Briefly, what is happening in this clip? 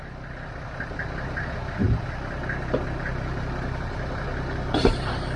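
Safari vehicle's engine running steadily.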